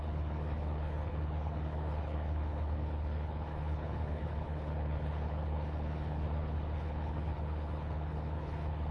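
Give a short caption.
Cabin sound of a single-engine piston airplane in flight: the engine and propeller drone steadily.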